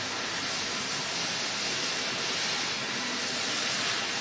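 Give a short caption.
CNC router spindle with an end mill cutting a foam mold.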